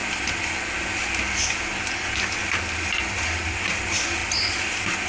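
A pan of chicken cooking in a little water, a faint steady sizzle, with a few light clicks scattered through.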